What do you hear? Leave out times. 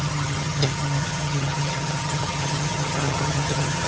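Steady low mechanical hum of a kitchen fan running, with a thin constant whine above it.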